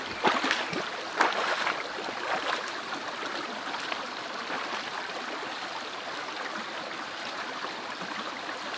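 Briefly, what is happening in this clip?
Shallow mountain stream running over rocks.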